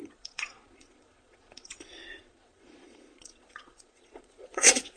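Soft eating sounds close to the microphone: a fork picking a boiled potato from a plate, with faint chewing and mouth noises. A louder burst of sound comes briefly near the end.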